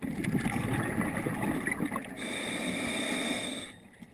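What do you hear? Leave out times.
Scuba diver breathing through a regulator underwater.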